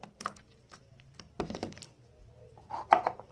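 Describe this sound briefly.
Hands squishing, stretching and tearing neon slime, with scattered wet pops and clicks at irregular moments.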